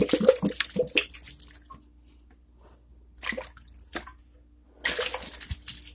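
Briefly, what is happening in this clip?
Water poured from a plastic jug onto the soil of potted houseplants, in several runs.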